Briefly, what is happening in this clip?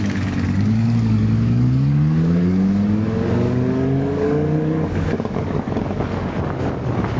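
Supercar engine revving and pulling hard.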